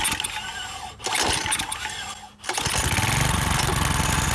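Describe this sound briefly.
Single-cylinder Tecumseh snowblower engine being cold-started by its pull cord: irregular cranking and sputtering.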